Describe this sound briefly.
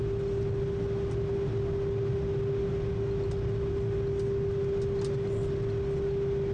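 Cabin noise of an Airbus A330 rolling out after landing: a loud steady engine hum with one strong steady tone over a low rumble.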